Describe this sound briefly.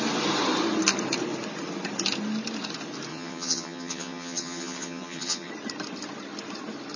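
Chrome bar-stool column being twisted and worked in the seat's metal mounting plate.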